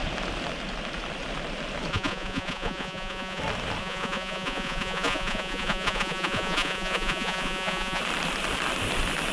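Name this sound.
rain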